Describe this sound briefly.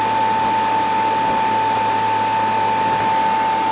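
Bristol two-speed hermetic refrigeration compressor on a milk-tank cooling unit, running just after start-up.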